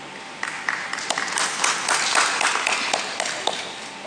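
A small group applauding, starting about half a second in. One pair of hands claps louder than the rest, about four even claps a second, then the clapping stops just before the end.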